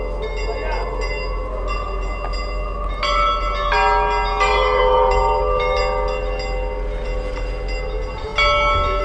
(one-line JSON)
{"title": "gorod Vorkuta, République des Komis, Russie - easter bells", "date": "2014-04-20 10:34:00", "description": "Eester bells rung by hand.", "latitude": "67.51", "longitude": "64.07", "altitude": "173", "timezone": "Europe/Moscow"}